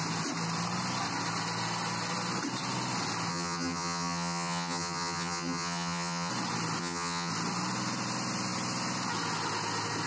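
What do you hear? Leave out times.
Sonalika tractor's diesel engine running at a steady speed, with a few short sharp clacks over it.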